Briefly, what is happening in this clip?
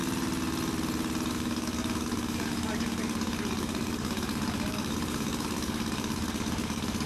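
Miniature in-line four-cylinder model engine, a hand-built replica of the Gipsy Moth aero engine, running steadily with a rapid even firing beat.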